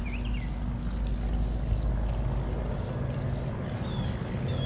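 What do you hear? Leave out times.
Steady low rumble of distant engine noise, slowly growing louder.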